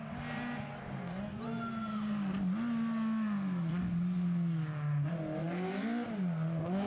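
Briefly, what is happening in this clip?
Rally cars driven hard on a tarmac stage, in short clips that cut abruptly from one car to the next: engines revving high and dropping with each gear change and lift for the corners. The cars heard include a Citroën Saxo, a Peugeot 205 and a Subaru Impreza WRC.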